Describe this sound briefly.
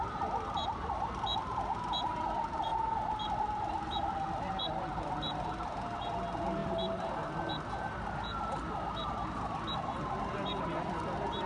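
Police vehicle sirens sounding together.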